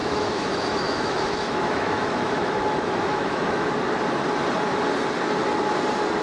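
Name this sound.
jet engine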